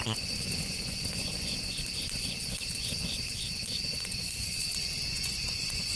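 Night ambience of crickets trilling steadily and faintly, with a low background rumble and a few soft clicks.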